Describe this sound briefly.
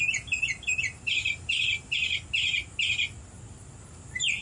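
Small birds chirping in rapid trills.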